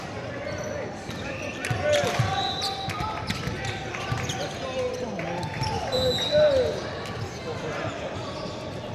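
Echoing sports-hall ambience on a volleyball court: athletic shoes squeak against the court floor, with scattered voices of players and spectators.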